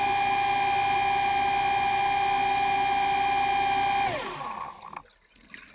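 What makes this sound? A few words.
electric motor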